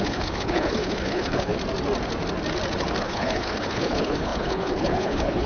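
Several people chatting at once, with no single clear voice, and a fast, even clicking over the talk that stops about five seconds in.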